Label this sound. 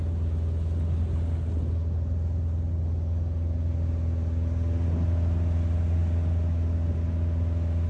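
motorboat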